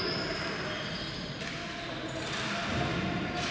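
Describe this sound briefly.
Ball hockey game play in an echoing hall: a ball and sticks knocking on the hard floor, with a few sudden sharp surges and players' voices calling out.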